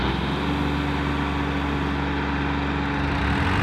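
Diesel engines of farm tractors running steadily at high revs, a dense low drone with a constant pitch.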